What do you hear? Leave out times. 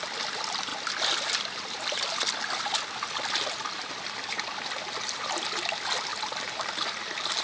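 Water trickling steadily into a small rocky pool, with occasional splashes and drips as hands scoop and pour water.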